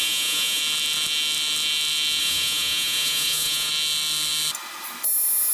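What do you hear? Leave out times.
TIG welder arc buzzing steadily while aluminum bungs are welded onto an aluminum coolant recovery tank, at around 75–90 amps.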